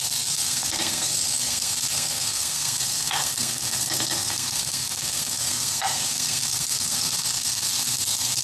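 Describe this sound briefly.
Egg-dipped bread parcels sizzling steadily in ghee in a non-stick frying pan. A metal spoon clicks lightly against the pan a few times as the pieces are turned over.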